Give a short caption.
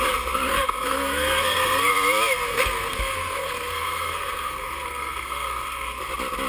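Dirt bike engine revving up and down again and again as it is ridden hard over rough, muddy ground, with a low wind rumble.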